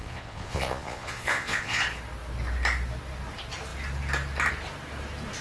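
Two puppies eating from a plastic food bowl: irregular small clicks and clatters of kibble and muzzles against the bowl, with a low steady rumble underneath from about two seconds in.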